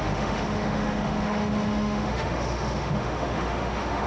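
Crawler excavator's diesel engine running steadily while the machine swings, over the rush of river water. A bird chirps twice, briefly, about two and a half seconds in.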